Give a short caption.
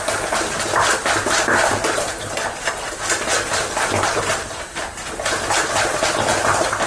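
Wet squelching and sloshing of banana-bread batter (flour, cocoa, mashed bananas and water) being mixed by hand in a ceramic bowl, with many small irregular clicks and smacks throughout.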